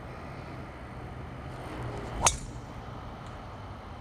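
A golf driver strikes a ball off the tee: a short swoosh of the downswing, then one sharp, loud crack of the clubface on the ball about halfway through.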